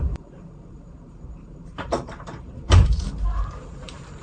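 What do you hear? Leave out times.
Knocks and bangs of an interior door being opened and bumped.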